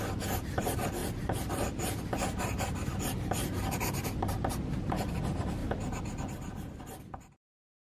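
Pencil scratching across paper in quick sketching strokes, with frequent sharp ticks of the lead against the sheet; it cuts off suddenly near the end.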